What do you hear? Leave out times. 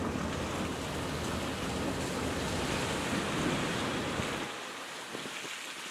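Wind rushing over the microphone from a moving car, with road rumble underneath.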